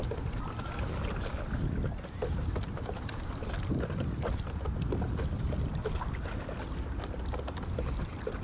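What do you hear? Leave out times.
Wind buffeting the microphone as a steady low rumble, with light, scattered water splashes from paddle strokes on a stand-up paddle board.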